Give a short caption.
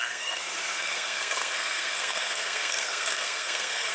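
Electric hand mixer on low speed beating slices of slightly firm butter in a glass bowl.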